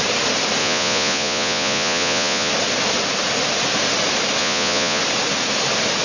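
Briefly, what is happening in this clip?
Waterfall pouring into its plunge pool, a steady, unbroken rush of falling water.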